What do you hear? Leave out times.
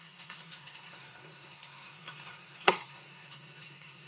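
Wooden table parts knocked and set against each other while a table frame is assembled: irregular single clacks and taps.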